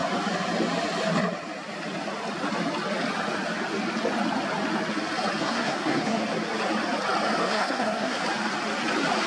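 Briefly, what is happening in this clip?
Speedboats with multiple outboards running past at speed: a steady rush of hull spray and churning wake water.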